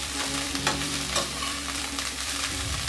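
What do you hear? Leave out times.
Shredded cabbage sizzling in hot oil in a kadai as it is stirred and tossed with a metal spatula, with a few sharp clicks of the spatula against the pan.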